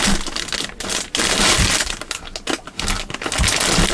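Clear plastic bag around a folded football jersey crinkling as it is handled, in uneven crackles with quieter gaps.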